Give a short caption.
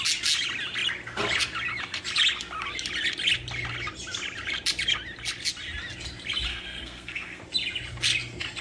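Several budgerigars (pet parakeets) chirping and chattering without a break, a dense stream of short, high calls with sharper cries mixed in.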